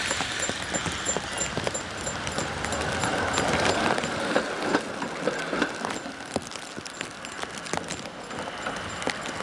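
HTM PCC tram rolling past close by on wet street track, its wheels clicking and clattering over the rails. It is loudest as the car passes, about four seconds in.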